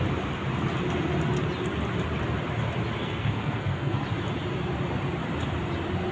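Steady rushing outdoor background noise with a low, uneven rumble and no distinct events.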